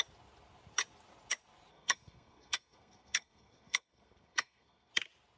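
Hammer striking a metal fence staple into a wooden fence post to fasten barbed wire: about eleven sharp, ringing blows, roughly two a second, which stop near the end.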